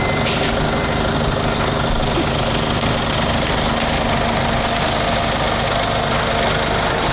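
A short, pure, steady test-tone beep under a colour-bars transition, cut off after about half a second. Then the steady running noise of a nearby vehicle engine idling, with a low steady hum.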